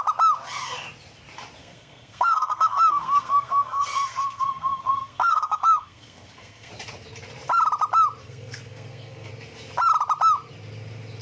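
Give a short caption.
Zebra dove (perkutut) singing: repeated phrases of staccato cooing notes, some opening with a quick rolled run, with short pauses between them.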